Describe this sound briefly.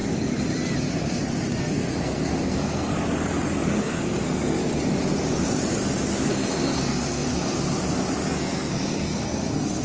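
A car engine running and revving up and down as the car drives laps around a dirt field, the level swelling and dipping as it passes.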